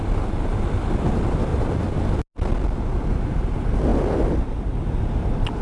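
Motorcycle riding at speed at night: a steady rush of wind on the microphone over engine and road noise. The sound cuts out completely for a moment about two and a half seconds in.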